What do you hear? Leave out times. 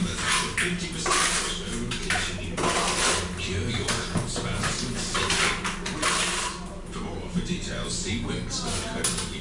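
Plastering trowel scraping sand-cement render on and off a board and spreading it onto the wall.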